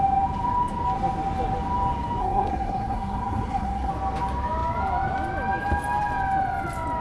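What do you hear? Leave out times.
Emergency vehicle sirens: a two-tone hi-lo siren alternating steadily between two pitches, the Japanese ambulance's 'pii-poo' pattern.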